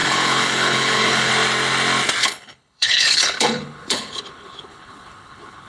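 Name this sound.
reciprocating saw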